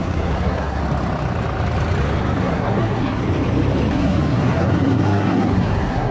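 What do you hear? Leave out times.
Farm tractor's diesel engine running hard under load as it drags a loaded trailer through deep mud, rear wheels churning.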